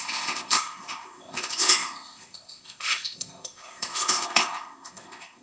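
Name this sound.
spanner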